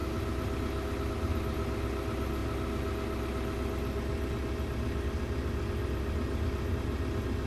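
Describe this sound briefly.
Scania R truck's diesel engine idling steadily, heard from inside the cab.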